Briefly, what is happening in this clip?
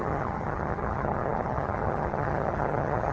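Steady highway road noise heard from a moving car, tyre and wind noise mixed with the drone of a Kenworth W900 tractor-trailer's diesel engine running alongside. A few faint steady engine tones come and go.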